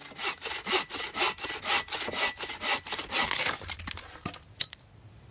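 Homemade wooden bucksaw with a Bahco blade cutting through a log, brisk back-and-forth strokes about four a second that stop about four seconds in. A single sharp click follows near the end.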